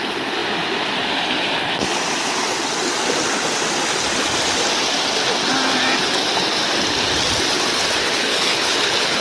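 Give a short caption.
Shallow rocky stream running, a steady rush of water over stones.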